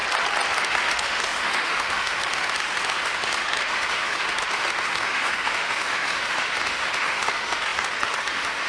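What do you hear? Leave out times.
Theatre audience applauding steadily in a dense crackle of handclaps. Just after it starts, a brief wavering high note from someone in the crowd rises above the clapping.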